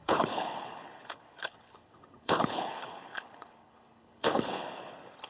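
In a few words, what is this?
shotgun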